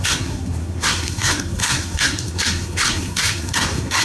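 Spice blend being dispensed from a small hand-held spice container over a bowl of salad leaves: a string of short, crisp, scratchy strokes, about three a second and unevenly spaced.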